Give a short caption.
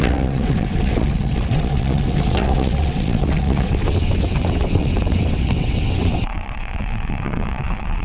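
Wind rushing over the camera microphone and mountain-bike tyres rumbling over a dirt trail at speed.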